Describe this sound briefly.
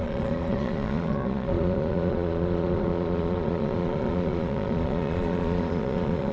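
Mini excavator engine running at a steady throttle, with a steady whine over the rumble and a couple of short knocks from the machine working.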